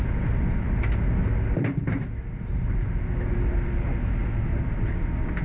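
Streetcar running along its rails, a steady low rumble with a faint motor hum, scattered light clicks, and a pair of knocks about one and a half seconds in.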